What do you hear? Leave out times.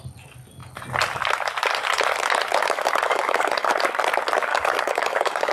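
Audience applauding.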